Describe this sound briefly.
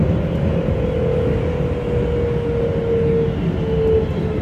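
Keikyu New 1000 series train with a Siemens IGBT VVVF inverter, heard from on board, running over the rails as it slows. Several whining inverter-motor tones fall steadily in pitch over a steady rumble of wheels on track.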